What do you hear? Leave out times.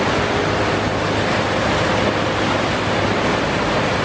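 Icebreaker Kapitan Evdokimov's hull breaking through river ice at close range: a loud, continuous rush of crushed ice and churning water along its side, with wind buffeting the microphone.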